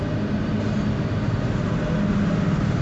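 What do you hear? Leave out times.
Steady low rumble and hum of background noise, swelling a little now and then, with no distinct events.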